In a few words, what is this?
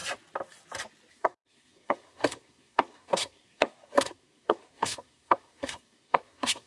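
hand saw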